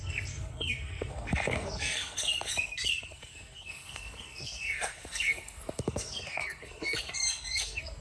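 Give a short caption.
Small birds chirping: many quick, short, high calls scattered throughout, over a low steady rumble.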